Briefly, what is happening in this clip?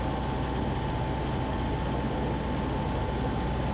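Kubota M6060 tractor's diesel engine running steadily under load as it pushes snow with its front blade, with a steady whine above the engine sound.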